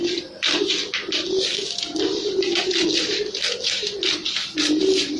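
Scissors cutting through newspaper along a pattern line: a quick run of crisp snips and paper rustles, several a second, the sharpest about half a second in.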